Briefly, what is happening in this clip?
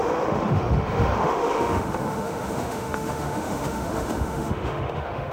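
Skateboard wheels rolling over rough concrete, a steady rumble.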